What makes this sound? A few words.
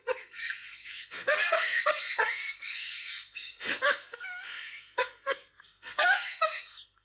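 laughter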